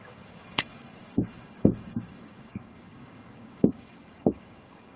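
A dry-erase marker writing on a whiteboard: one sharp click about a second in, then a series of about six short, soft knocks as the pen strokes and taps against the board.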